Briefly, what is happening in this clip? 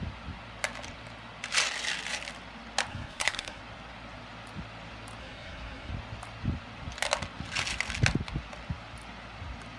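Small metallic-finish craft beads clicking and rattling as they are picked up and set into place by hand, in four short bursts.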